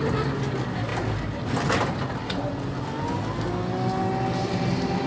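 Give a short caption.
Ride in an electric rickshaw.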